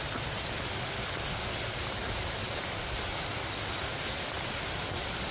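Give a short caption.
Steady outdoor forest ambience with occasional soft footsteps on a dirt trail.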